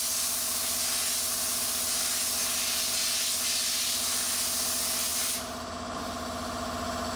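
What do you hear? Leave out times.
A small handheld power tool running with a steady drone.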